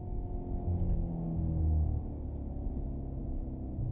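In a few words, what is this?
car engine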